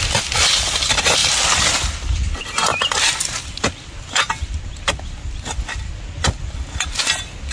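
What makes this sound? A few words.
knocks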